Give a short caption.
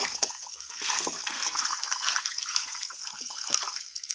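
Shallow muddy water splashing and sloshing irregularly as hands grope through the mud and water to grab small stranded fish.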